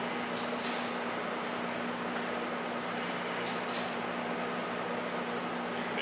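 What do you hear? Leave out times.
Steady mechanical hum from the motor drive of a coil-winding rig turning a large Tesla coil secondary, with a couple of low steady tones and faint scattered ticks.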